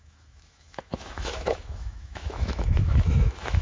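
Footsteps on stony, gravelly ground with low rumbling on the microphone from a handheld camera. After a silent first second there is a click, then the steps grow louder toward the end.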